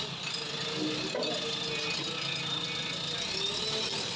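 JCB 3DX backhoe loader's diesel engine running steadily as the machine drives off with its front bucket raised, with a single sharp knock about one and a half seconds in.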